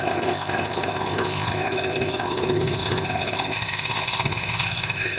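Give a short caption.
Scroll saw running steadily, its reciprocating blade cutting through thin wood.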